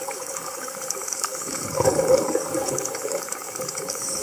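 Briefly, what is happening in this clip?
Scuba diver breathing through a regulator underwater.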